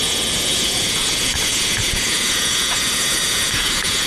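Helicopter turbine and rotor running steadily at ground idle: an even whine and rush. A few sharp knocks from fingers handling the camera come about halfway through and near the end.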